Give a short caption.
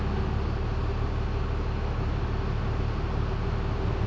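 Steady low drone of running machinery.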